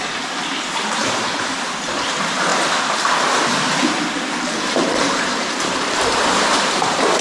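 Steady rush and slosh of water in an underground cave river as cavers wade through a pool, with a few faint light splashes near the end.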